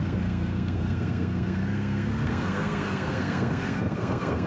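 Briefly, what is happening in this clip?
CFMOTO CForce 1000 ATV's V-twin engine running while riding.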